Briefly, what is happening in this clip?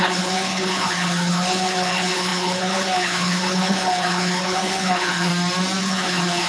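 Electric orbital sander running steadily while it is worked across a flat sign panel, its motor whine wavering slightly in pitch throughout.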